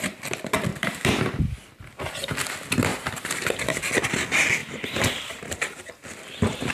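Cardboard shipping box handled and torn open by hand: irregular rips, scrapes and knocks of cardboard and tape.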